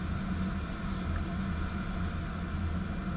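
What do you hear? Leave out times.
Steady low rumble of a Kitfox light aircraft in flight, heard from inside its open-frame cockpit during a practice deadstick glide.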